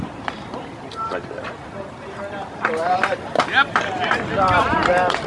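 Several voices calling out across a baseball field, getting louder and busier about halfway through, with scattered sharp clicks.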